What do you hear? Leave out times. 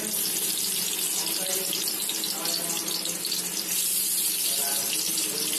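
Pumpkin slices frying in hot oil in a flat pan, sizzling and crackling steadily.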